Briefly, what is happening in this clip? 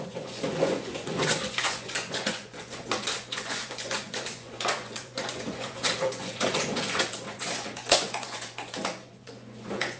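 Empty plastic water bottles clattering, clicking and crinkling in a cardboard box as Sealyham Terrier puppies knock them about and climb over them: a dense, irregular run of light plastic knocks and clicks.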